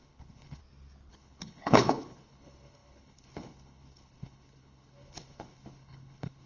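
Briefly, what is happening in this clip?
Strip of double-sided craft tape being handled and cut beside its roll.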